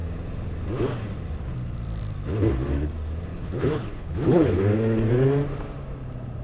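Motorcycle engine idling, with four quick throttle blips. The last blip, about four and a half seconds in, is held and climbs for about a second as the clutch is let out for a clutch up, a small front-wheel lift.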